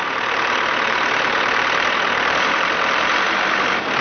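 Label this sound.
diesel engine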